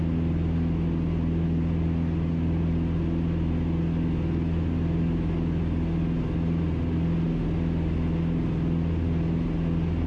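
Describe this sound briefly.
The twin four-cylinder Lycoming engines and propellers of a Piper Twin Comanche PA-30B, running steadily in flight and heard from inside the cabin as an even drone.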